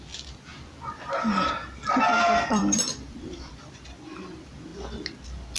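A short vocal sound about a second in, pitched and wavering, lasting under two seconds, followed by a few faint light clicks.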